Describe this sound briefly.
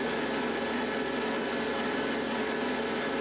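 Kubota L3301 tractor's three-cylinder diesel engine running steadily at working speed, with a steady high whine over it.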